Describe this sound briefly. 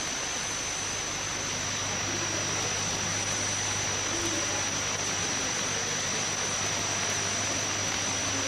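Steady recording hiss with a constant thin high-pitched whine and a low hum underneath, the background noise of an old analogue video recording.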